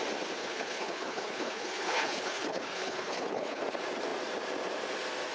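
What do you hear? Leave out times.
Motorboat running at speed across open water.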